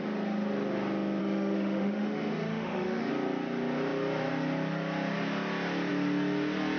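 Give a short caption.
Ford 427 Windsor stroker small-block V8 with FAST EZ EFI on an engine dynamometer.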